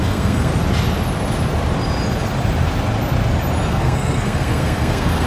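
Steady low rumble of road traffic and running vehicle engines, with a couple of faint short hisses about half a second in.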